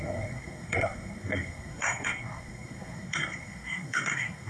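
Small bowls clinking against a glass mixing bowl as flour is tipped and tapped into egg batter, with a wire whisk in the bowl: about eight sharp, scattered clinks.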